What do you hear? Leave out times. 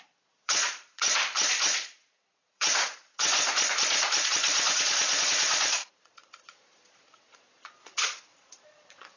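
Battery-powered electric airsoft gun (AEG) firing.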